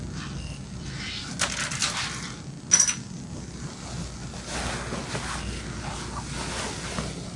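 Small plastic LEGO pieces clicking and clattering as they are handled on the model, with a cluster of clicks a little under one and a half seconds in and one sharp click about two and a half seconds in, the loudest.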